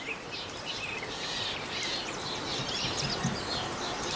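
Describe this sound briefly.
Countryside birdsong fading in.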